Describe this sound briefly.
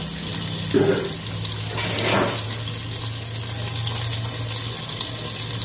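Sliced onions, garlic and whole spices sizzling in hot oil in an aluminium pot, over a steady low hum.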